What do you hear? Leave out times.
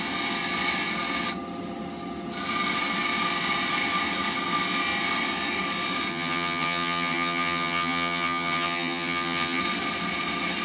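Bench grinder running steadily while a steel blade for a woodturning tool is pressed against the abrasive wheel, giving a harsh grinding hiss over the motor's steady hum.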